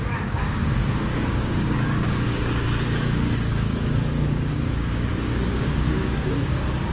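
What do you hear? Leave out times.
Honda NC750X motorcycle's parallel-twin engine running at low speed along with street traffic noise, a steady low rumble throughout.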